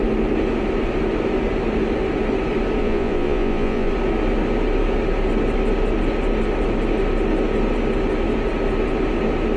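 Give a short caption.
Interior hum of an Ikarus 412 trolleybus standing still: a steady hiss and drone from its onboard fans and electrical equipment.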